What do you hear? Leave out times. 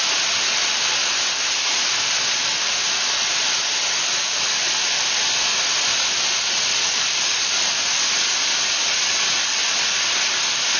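Steady, high-pitched hiss from the cooling nozzles blowing on a friction stir welding tool as it runs along an aluminium seam. The noise is even, with no rhythm or tone.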